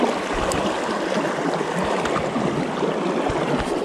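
Shallow river water flowing and rippling steadily close by, around a wading angler.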